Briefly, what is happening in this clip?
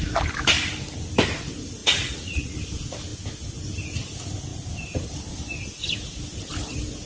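Small birds chirping in short, repeated high calls.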